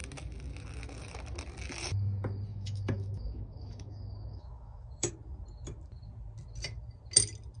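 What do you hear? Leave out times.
Pieces of stained glass clinking and tapping as they are handled and set down on a work surface, as a handful of separate sharp clicks. Two short scraping rushes come between them.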